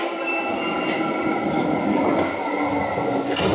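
Seibu 2000 series electric train running, heard from inside the car: steady whining tones over the rumble of wheels on rail, with a sharp knock at the start and a louder rushing burst about three and a half seconds in.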